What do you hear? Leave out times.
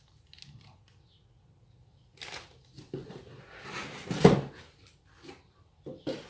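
Cardboard box flaps, a pulp-cardboard tray and plastic parts bags rustling and crinkling in irregular bursts as the box is unpacked by hand.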